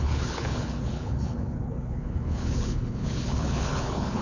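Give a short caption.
Handling noise: fingers rubbing and scraping on the phone's body near its microphone as it is carried, an irregular rustling with small clicks.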